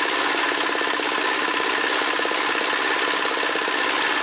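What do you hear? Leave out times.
Rebuilt 18 HP Chinese hand-tractor diesel engine starting after hand-cranking, its first test run.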